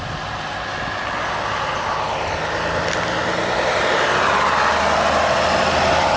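Engine of a Mercedes-Benz flatbed truck carrying vehicles, running steadily as it drives slowly toward the listener, growing louder.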